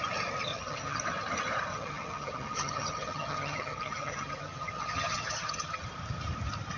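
Shallow seawater faintly trickling and lapping among rocks, with an uneven low rumble and a steady faint high tone.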